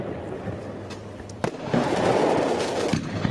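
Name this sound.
firework battery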